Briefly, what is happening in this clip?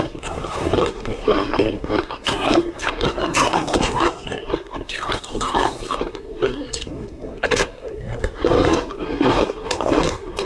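Frozen pink ice being bitten off and crunched between the teeth: repeated crisp cracks and chewing, one bite after another.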